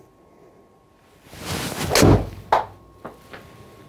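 Golf iron whooshing through the air on a full swing, ending in a sharp crack as it strikes the ball off a hitting mat, followed by a few lighter knocks. A solidly struck shot that felt absolutely ripped.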